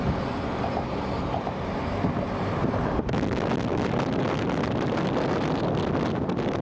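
Loud, steady rush of road and wind noise from a vehicle driving at speed across a bridge. From about a third of the way in, wind buffets the microphone in rapid gusts.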